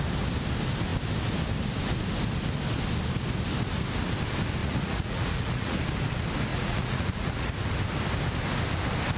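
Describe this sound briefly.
Steady rush of airflow over a wing-mounted camera in flight.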